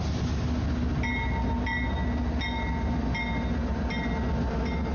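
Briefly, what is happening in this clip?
Power move of about nine CSX diesel locomotives running light, approaching and rolling past with a steady low engine rumble.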